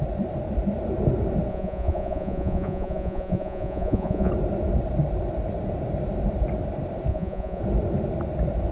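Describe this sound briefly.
Muffled underwater sound picked up by a camera held below the surface in shallow sea water: a steady low rumble and gurgling.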